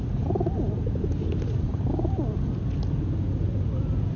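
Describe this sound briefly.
Pigeons cooing.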